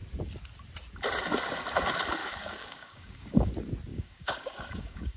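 A hooked gar thrashing and splashing at the water's surface while being played in on a rod, in irregular surges, with the biggest splash about three seconds in.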